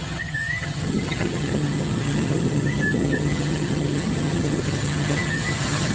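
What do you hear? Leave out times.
Motorcycle engine running under a steady rumble of wind and road noise while riding.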